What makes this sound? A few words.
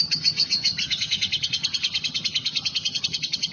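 lovebird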